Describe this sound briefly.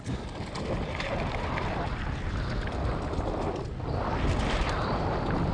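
Wind rushing over the microphone as a mountain bike rides fast down a dirt jump trail, a loud steady rush with a few short knocks and rattles.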